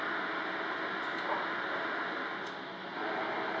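Steady background hiss of a café room with a faint high steady tone, easing slightly about three seconds in; the pour of milk into the cup makes no distinct sound of its own.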